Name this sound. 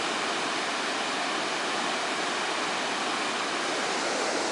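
river rapids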